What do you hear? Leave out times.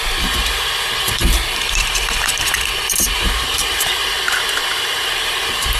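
Scattered sharp clicks and knocks of a metal can and a plastic cup being handled and set down on a steel workbench, over a steady background hiss.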